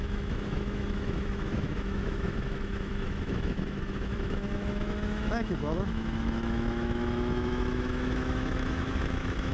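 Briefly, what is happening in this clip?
BMW S1000XR inline-four engine at freeway cruising speed, heard over heavy wind and road noise.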